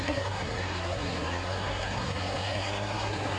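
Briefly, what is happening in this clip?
Vortex VLR 100 two-stroke kart engine at racing speed, its revs rising and falling over and over as it accelerates and lifts for corners. Other karts' engines run close by.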